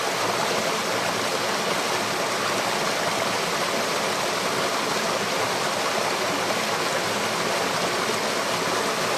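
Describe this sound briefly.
Mountain stream tumbling in small cascades over boulders: a steady, even rush of water.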